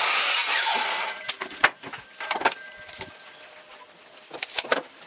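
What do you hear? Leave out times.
Boards knocking together as they are handled.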